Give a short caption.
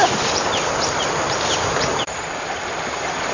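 Steady rushing of river water.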